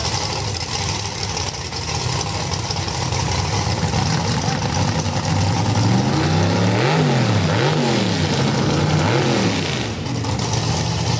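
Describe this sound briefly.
Drag-racing car engines running at idle with a steady rumble.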